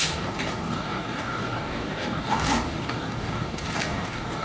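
A few sharp taps and clicks from handling baked chicken cones and their paper-and-foil moulds on a metal baking tray. The loudest tap comes just after the start, with two more about halfway and one near the end, over a faint steady background hum.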